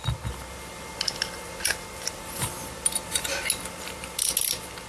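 Scattered light clicks and clinks of small metal carburettor parts being handled, as the brass needle-valve seat of an SU carburettor's float chamber is fitted by hand. A quick run of clicks comes about four and a half seconds in.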